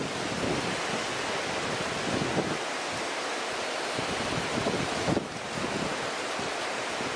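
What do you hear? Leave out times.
Typhoon wind and rain: a steady hiss of heavy rain with the wind gusting, its gusts buffeting the microphone in irregular low swells.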